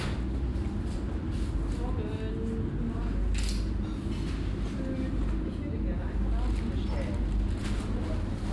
soundmap: köln/ nrw
brummen von kühlaggregaten, kundengespräch und kundenhusten, morgens
project: social ambiences/ listen to the people - in & outdoor nearfield recordings